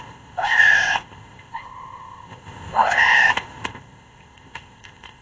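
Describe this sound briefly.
Pet tabby cats meowing for treats, about five separate rising meows.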